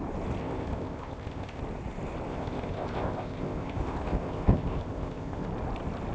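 Steady wind noise on the microphone over water rushing along the hull of a heeled sailboat under sail, with a single sharp knock about two-thirds of the way through.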